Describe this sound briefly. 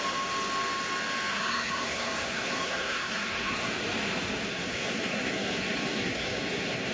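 DKP6 double-blade circular sawmill sawing lengthwise through a log. The saw noise is loud and steady, with a high whine whose pitch shifts a few times as cuts change.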